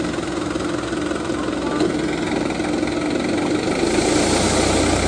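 Dump truck engine running steadily while its tipper bed is raised and sand slides out. About four seconds in, a rushing hiss and a deeper rumble swell up.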